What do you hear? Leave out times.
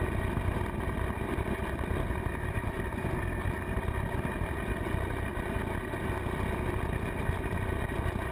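Kubota tractor's diesel engine and its PTO-driven bush hog (rotary cutter) running steadily while mowing grass, with several steady tones and no change in pitch or level.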